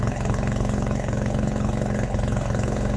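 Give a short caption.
Wright GS2016 gas-powered reciprocating saw's two-stroke engine idling steadily on the bench during tuning.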